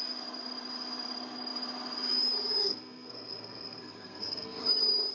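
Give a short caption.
Metal lathe turning a steel shaft while a carbide tool cuts a groove, the cut giving a steady high-pitched squeal that breaks off and comes back several times over the machine's hum, with a few sharp knocks.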